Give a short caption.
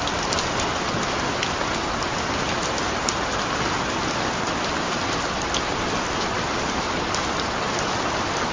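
Steady rain falling: an even hiss with single drops ticking sharply now and then.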